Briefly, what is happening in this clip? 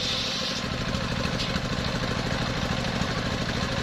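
Stationary diesel engine of a mobile sawmill running steadily under load, driving a circular saw blade through a coconut-palm log with a high cutting hiss.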